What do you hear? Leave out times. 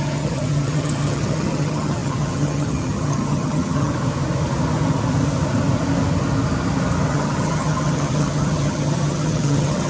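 Steady outdoor background noise: a constant low rumble with hiss, like distant traffic, running without a break.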